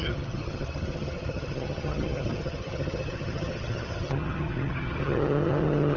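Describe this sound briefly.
Street traffic: a steady hum of motor vehicles.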